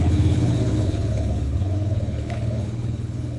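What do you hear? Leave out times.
A motor vehicle's engine running with a low rumble that slowly fades.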